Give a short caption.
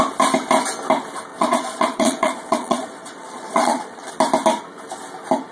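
Countertop kettle popcorn maker popping corn.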